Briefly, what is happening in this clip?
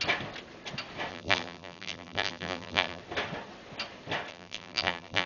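A loose piece of house siding flapping and banging in storm wind.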